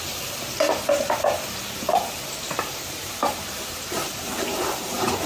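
A wooden spatula scrapes thick ground masala paste out of a steel mixer-grinder jar into a hot kadai, with a handful of short knocks and scrapes against the jar about half a second in and a few more over the next few seconds. Under it is a soft steady sizzle as the paste meets the oil.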